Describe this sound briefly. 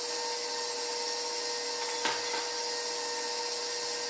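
Electric stand mixer running steadily with a constant motor whine, its beater creaming butter and sugar together.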